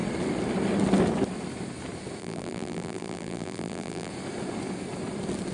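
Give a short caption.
BMW R1100 RS's 1085 cc flat-twin boxer engine running while the bike is ridden, mixed with wind rush on the onboard microphone.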